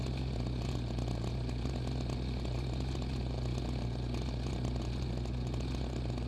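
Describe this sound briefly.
Kubota BX23S tractor-backhoe's diesel engine idling steadily.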